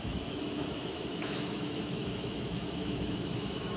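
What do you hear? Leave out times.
Holztek HT-R4D four-spindle CNC nesting router running.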